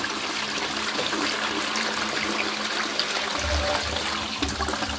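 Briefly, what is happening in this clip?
Qualitas Versailles close-coupled toilet flushing through a Fluidmaster Pro dual-flush syphon. Water rushes into the pan with a sudden start, runs steadily.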